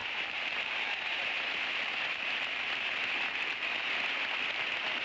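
An audience applauding steadily, a dense even clatter of many hands clapping.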